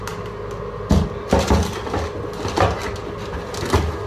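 About five short knocks and thumps of things being handled and set down, over a steady faint hum.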